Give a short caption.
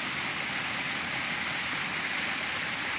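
Small waterfall cascading over rocks: a steady rush of water.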